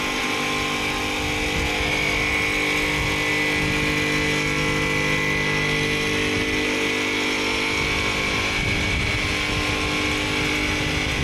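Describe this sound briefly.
Richpeace single-needle frame-type quilting machine running as its sewing head stitches across the quilt: a steady mechanical hum with a high whine.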